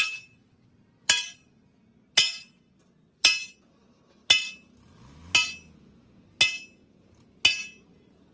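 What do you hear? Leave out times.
Sledgehammer blows on a steel truck leaf-spring leaf held on an anvil, reshaping the leaf's curve in a leaf spring restoration.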